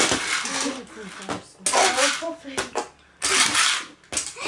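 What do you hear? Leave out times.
Plastic Beyblade spinning tops launched with ripcord launchers, spinning and clashing against each other inside a plastic tub lid, with repeated rattling clatter and sharp clicks that come in several long runs.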